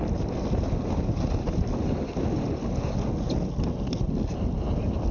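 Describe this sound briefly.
Wind buffeting the microphone over the rush of water along the hull of a small sailboat under way.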